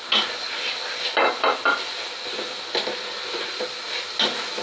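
Wooden spoon stirring and knocking against a large pot while onions, ginger-garlic paste and ground spices sizzle in hot oil. Sharp knocks come at uneven intervals, three in quick succession about one and a half seconds in.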